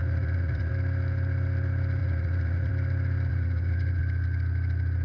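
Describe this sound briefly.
Evinrude E-TEC G2 150 HO outboard, a direct-injected two-stroke V6, running steadily under load with the boat planing.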